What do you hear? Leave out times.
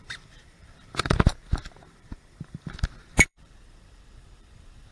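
A series of sharp knocks and clicks, irregular and in quick succession, over a faint steady hiss.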